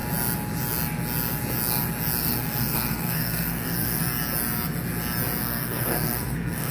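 Electric hair clippers buzzing steadily as they are run over a man's scalp, shaving his head down close.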